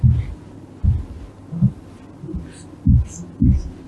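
A marker drawing curves on a whiteboard: about six soft, low knocks as the board takes the strokes, with a few faint squeaks of the marker tip in the second half.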